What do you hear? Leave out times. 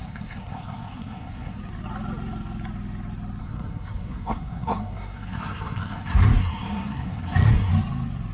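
DeLorean DMC-12's V6 engine idling steadily.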